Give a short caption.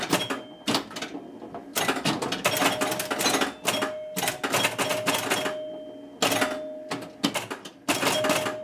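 Electromechanical Williams Fun Fest pinball machine in play: rapid bursts of clacking from its score reels, relays and coils as points score, with short ringing tones among the clacks.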